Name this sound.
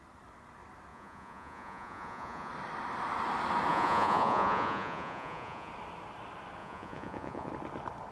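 car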